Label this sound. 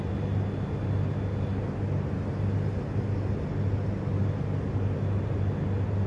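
machine hum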